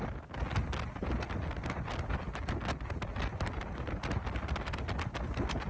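Wind buffeting the microphone on a moving ferry: a loud, constant low rumble broken by frequent crackling gusts.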